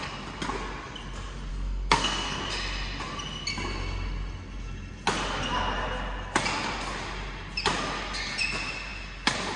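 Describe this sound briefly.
Badminton rally.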